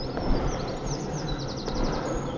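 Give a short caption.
Longboard wheels rolling steadily over tarmac.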